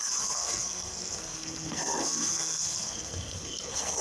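Slotted steel spoon stirring chicken, tomatoes and chilli paste in a steel karahi over the heat, in sweeping strokes about every two seconds, with the food sizzling and the spoon scraping the pan.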